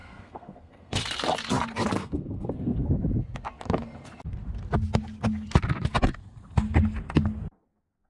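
A car tyre rolling over and crushing objects: a run of sharp crunches and cracks. About a second of silence follows, then a sharp crack and a rushing hiss as drink cans burst under the wheel and spray.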